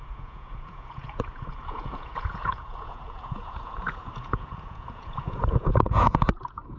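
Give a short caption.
Seawater sloshing and gurgling around the camera in shallow water, with scattered small knocks.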